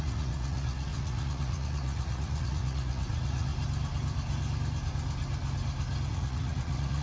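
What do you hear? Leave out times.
Gas V8 engine of a 1978 International Loadstar 1700 truck idling steadily.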